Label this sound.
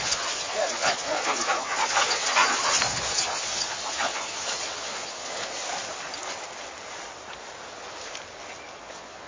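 grass rustling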